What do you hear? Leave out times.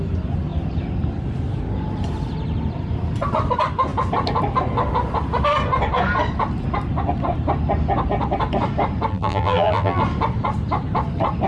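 Chickens clucking.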